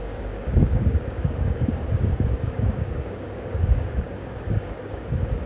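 Wind buffeting the phone's microphone in uneven gusts, over a steady outdoor noise.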